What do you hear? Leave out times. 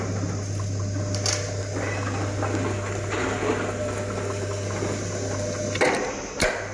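Electric motor of an automatic rolling shutter humming steadily as it drives the roller chain and sprocket.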